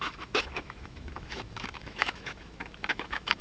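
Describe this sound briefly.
Small scissors cutting printed cardstock paper: a quick, irregular run of short snips and crisp paper crackles.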